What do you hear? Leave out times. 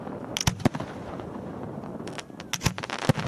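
Aerial firework shells bursting in a display.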